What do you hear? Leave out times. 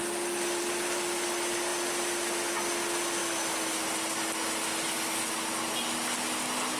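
Heavy diesel truck engine running in a steady drone at an even pitch, over a constant hiss.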